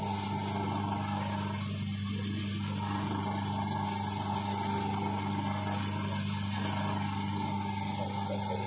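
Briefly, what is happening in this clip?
Electric motor of a bowling ball spinner machine running steadily with a low hum, turning the ball while a cotton towel holds polish against it.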